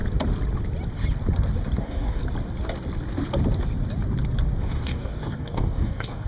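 Wind buffeting the microphone aboard a small Scorpion sailing dinghy under way, with water washing along the hull. Scattered light clicks and knocks come through the steady rumble.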